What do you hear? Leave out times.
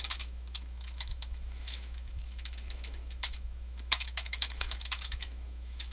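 Typing on a computer keyboard: a run of irregular keystroke clicks, some struck harder than others.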